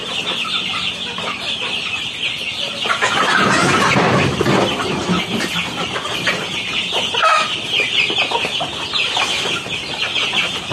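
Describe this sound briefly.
A flock of native chickens clucking.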